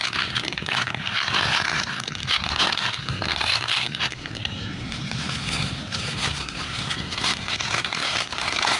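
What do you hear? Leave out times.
A thin plastic carrier bag and plastic snack wrappers crinkling and rustling as they are handled and stuffed into the bag.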